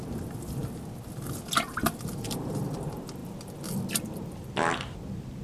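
Rain-and-thunderstorm recording played by a sound machine: steady rain hiss over a low thunder rumble. It is broken by a few sharp cracks about one and a half seconds in and a louder one about four and a half seconds in.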